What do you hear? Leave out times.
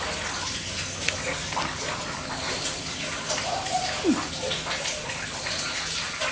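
Steady hiss of running water.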